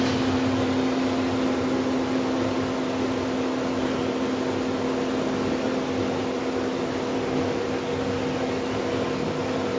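Steady droning hum of a running machine, with a constant low tone and an even hiss that do not change.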